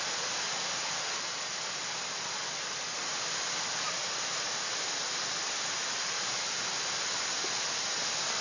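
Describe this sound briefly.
Glencar Waterfall, a tall single drop plunging into a rock pool: a steady, even rush of falling water, growing slowly a little louder.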